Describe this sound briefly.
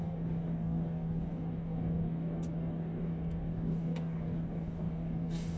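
Steady low drone inside a car cabin, held at one pitch, with a few faint brief rustles and clicks.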